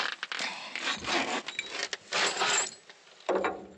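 Rustling and scraping in several irregular bursts, the loudest a little past the middle.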